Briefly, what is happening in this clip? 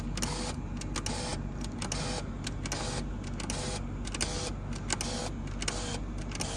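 Car's electric sunroof motor running as the glass panel slides open.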